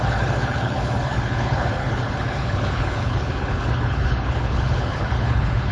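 Metra commuter train's diesel locomotive and passenger cars rolling along the rails, a steady low rumble with rail and wheel noise as the train draws away.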